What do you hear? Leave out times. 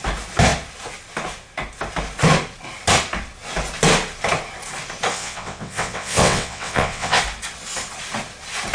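Gloved punches smacking into punch mitts: sharp slaps, often two or three in quick succession, with short pauses between the combinations.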